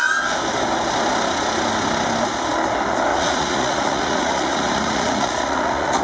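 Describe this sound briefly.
Plasser & Theurer 08-4x4/4S-RT ballast tamping machine running steadily as its tamping tines pack ballast under the sleepers.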